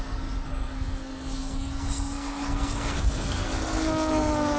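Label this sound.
aircraft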